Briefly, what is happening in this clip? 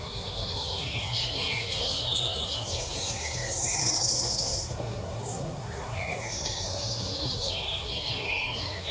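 Several songbirds singing in overlapping chirps and rapid trills, over a steady low background rumble.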